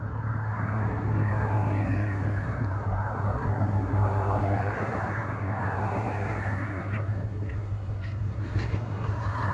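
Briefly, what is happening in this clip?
Naturally aspirated Subaru flat-four in an Impreza with its muffler and resonator removed, run through a straight 2.5-inch exhaust with the stock cat.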